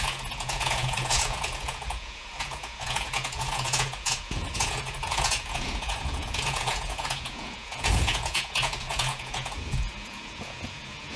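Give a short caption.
Computer keyboard typing, faint.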